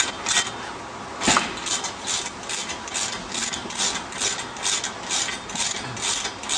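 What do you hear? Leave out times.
Socket ratchet wrench with a 13 mm socket tightening bolts into a wall.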